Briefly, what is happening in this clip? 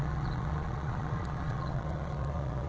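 Ford F-350 pickup's engine idling steadily, heard from inside the cab.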